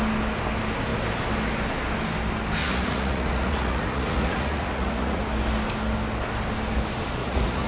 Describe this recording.
equipment used: Olympus LS-10 & OKM Binaurals, Building construction in Chinatown... Walking a block up St-Laurent from Avenue Viger and arriving at a restaurant.